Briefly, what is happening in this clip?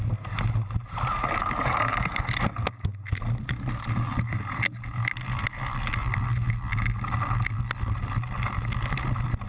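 Onboard camera on a cyclocross bike racing over a sandy, bumpy course: a steady rumble of tyres and frame, with constant small rattles and knocks from the rough ground and wind on the microphone.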